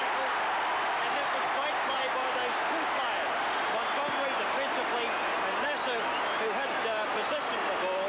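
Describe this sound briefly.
Large football crowd: many voices shouting and calling at once in a steady, dense hubbub.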